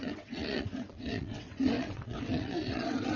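A pen of young domestic pigs squealing and grunting loudly; the noise swells a little over one and a half seconds in.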